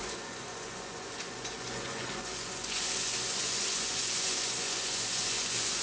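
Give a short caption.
Chicken, onion and sweet corn sizzling in a frying pan while being stirred with a utensil.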